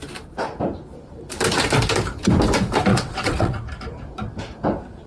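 A cat's claws scraping and gripping the sisal rope of a scratching pole as it climbs, in irregular scratchy bursts, with a sharp thump about two and a half seconds in.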